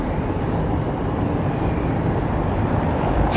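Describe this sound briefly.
Container freight train rolling past on steel rails.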